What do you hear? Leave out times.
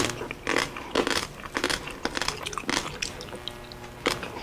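Close-miked eating of whole roast pig (lechon): hands tearing meat from the carcass and mouth chewing and crunching, a string of moist clicks and crackles.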